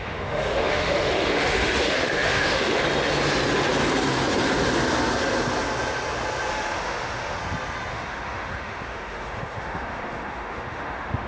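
NS ICMm (Koploper) electric intercity train passing at speed. Its rushing wheel and running noise swells about half a second in, stays loud for a few seconds, then fades away as the train recedes.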